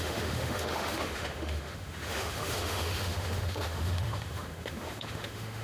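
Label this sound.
waves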